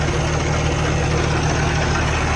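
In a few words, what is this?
truck engine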